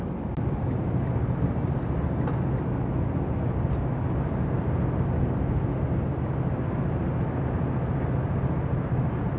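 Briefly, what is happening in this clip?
Interior of a semi-truck cab at highway speed on a wet road: a steady diesel engine drone with tyre and road noise.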